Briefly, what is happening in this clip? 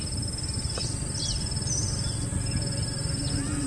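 Outdoor nature ambience of birds calling.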